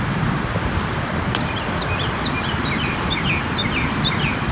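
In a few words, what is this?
golf club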